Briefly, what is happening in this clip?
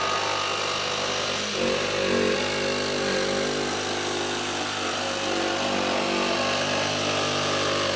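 Milwaukee M12 FUEL FJS cordless brushless jigsaw cutting through 15 mm plywood: a steady motor and blade whine, its pitch sagging briefly a few times.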